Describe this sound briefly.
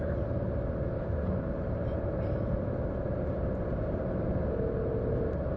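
Inside a moving car's cabin at highway speed: steady road and engine rumble, with faint voice sounds at times.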